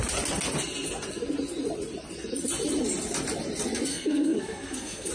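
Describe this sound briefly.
Afghan-breed domestic pigeons cooing.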